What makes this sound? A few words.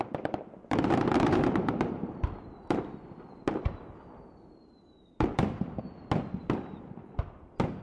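fireworks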